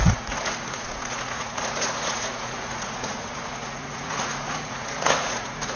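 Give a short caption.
Plastic courier pouch and clear plastic wrapping rustling and crinkling as a parcel is opened by hand.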